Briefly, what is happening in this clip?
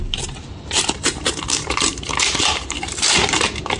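Panini sticker packets being torn open and the stickers handled.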